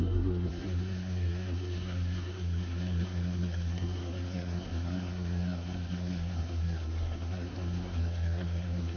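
Yamaha VX1800 HO jet ski's 1.8-litre four-cylinder four-stroke engine idling steadily out of the water, while fresh water from a hose flushes the salt water out of its cooling system. A steady hiss comes in about half a second in.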